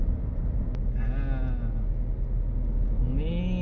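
Steady low road and engine rumble inside a moving car's cabin, with a single sharp click about a second in.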